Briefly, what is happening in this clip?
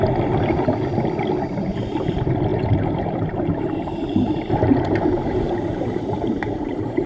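Underwater sound picked up through a diving camera: a continuous burbling wash of scuba bubbles and water noise.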